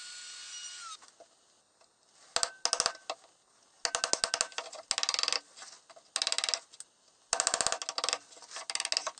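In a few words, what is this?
chisel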